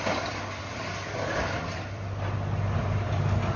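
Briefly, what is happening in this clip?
Long-reach demolition excavator's diesel engine running steadily as its arm tears into a brick building.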